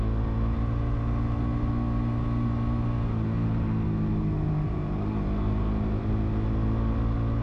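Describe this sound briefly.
Suzuki GSX-R150's 147cc single-cylinder engine running while riding, its note rising and falling with the revs.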